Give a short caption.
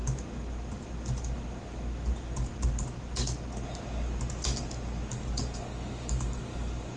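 Computer keyboard being typed on in short runs of keystrokes with brief pauses.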